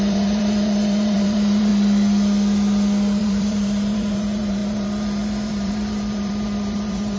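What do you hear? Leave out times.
12 hp HSD ES929 electro spindle on a CNC router, spinning with no load at 12,000 RPM.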